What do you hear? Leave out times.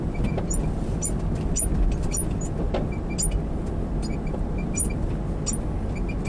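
Lexus GX460 driving slowly over rough, shell-strewn beach sand, heard inside the cabin: a steady low road rumble with frequent irregular sharp clicks and rattles.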